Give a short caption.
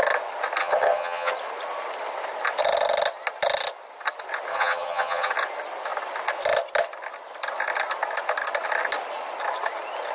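Hand socket ratchet clicking in quick runs as bolts on a car's tow bar are undone, with a few louder metal clanks from the tow bar parts.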